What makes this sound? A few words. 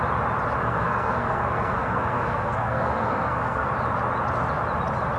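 ambient noise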